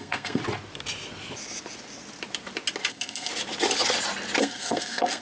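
White paperboard box of a Daydream View VR headset being handled and the headset slid out of its tray: scattered light clicks and scrapes, busier in the last two seconds.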